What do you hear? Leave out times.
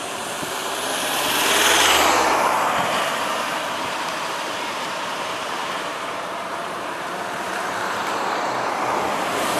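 A ZiU trolleybus passes close.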